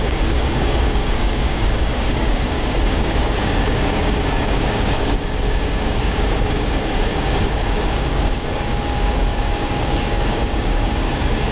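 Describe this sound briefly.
Steady flight-deck noise of a C-17 Globemaster III in flight: a deep, unbroken rumble of its four turbofan engines and rushing air, with faint steady whining tones above it.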